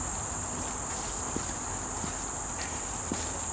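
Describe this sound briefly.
Insects trilling steadily in one unbroken high-pitched drone, with a few faint snaps and clicks now and then.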